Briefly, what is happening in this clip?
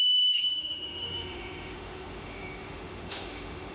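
SFM electric multiple unit 81-01 standing at the platform with a steady hum.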